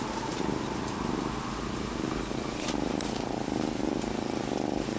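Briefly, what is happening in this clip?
Young black-and-white kitten purring steadily on a lap, with a few faint clicks along the way.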